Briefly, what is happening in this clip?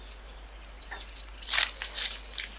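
Natural bush ambience: scattered short, high chirps and clicks over a faint steady hiss.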